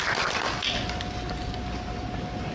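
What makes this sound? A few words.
audience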